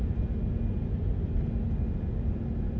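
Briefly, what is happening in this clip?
Cabin noise of an Airbus A319 on its takeoff roll: the IAE V2500 turbofans at takeoff thrust over a steady low rumble from the runway.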